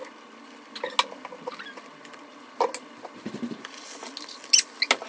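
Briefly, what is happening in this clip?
A spatula tapping and scraping against a frying pan while an egg omelette cooks: scattered light clicks and short scrapes.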